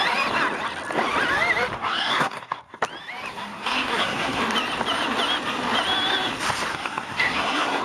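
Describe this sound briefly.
Radio-controlled car's electric motor whining close up, its pitch rising and falling as the car speeds up and slows, over the rattle and rumble of the chassis on concrete.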